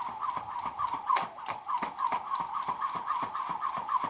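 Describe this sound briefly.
Jump rope turning steadily, the rope slapping the ground in a quick, even rhythm, with a high squeak pulsing in time with each turn.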